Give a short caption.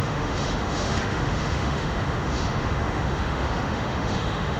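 Low steady background noise.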